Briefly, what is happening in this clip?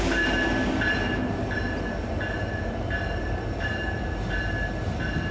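CN freight train led by EMD SD70M-2 diesel locomotives approaching and passing close by, engines running.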